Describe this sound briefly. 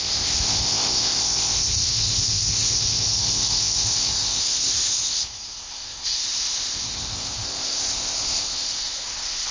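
Compressed air hissing through a gravity-feed spray gun as it sprays clear varnish onto a headlight lens.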